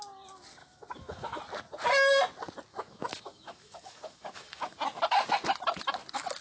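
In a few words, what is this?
chickens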